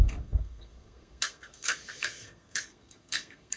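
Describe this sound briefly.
Crisp, hollow pani puri shells crackling and snapping as fingers break them open, a quick run of sharp cracks.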